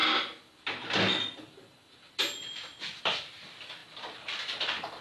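Microwave oven door clicking open, a dish of butter set inside and the door knocked shut, followed by several lighter clicks and knocks as the oven is set to melt the butter.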